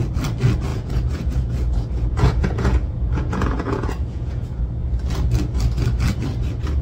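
Bread knife sawing back and forth through the crust of a freshly baked, cooled loaf of homemade sandwich bread: a quick run of faint, rasping strokes.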